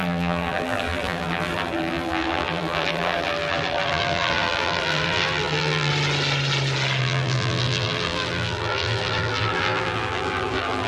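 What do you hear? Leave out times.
Propeller warbird with Rolls-Royce Merlin piston engines flying past with a steady, loud drone.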